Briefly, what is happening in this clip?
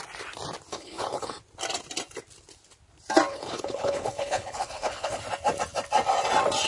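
Scattered rustling and scraping with light pattering as bird seed is scooped from a metal pail and handled.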